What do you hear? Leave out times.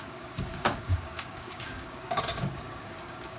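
Handling of a propane hose and its metal regulator fitting.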